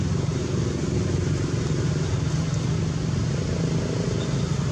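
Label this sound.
engine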